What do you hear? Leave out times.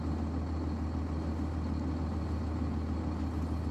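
Interior sound of a 1999 Nova Bus RTS transit bus: its Cummins ISC inline-six diesel engine running steadily as a constant low drone, with no change in pitch.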